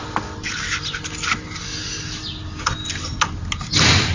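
Scattered sharp clicks and light rustling of a hand handling plastic trim parts and hoses in a car's engine bay, with a louder rustle near the end as a rubber hose is gripped.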